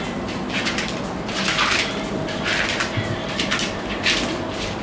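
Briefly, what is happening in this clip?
Small dogs playing on a vinyl floor: short, irregular scuffles and scrabbles of paws and bodies.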